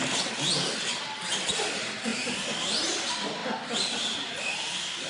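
R/C monster trucks' electric motors whining up in pitch several times as they are throttled, with tires bouncing and knocking on the ramps and concrete floor.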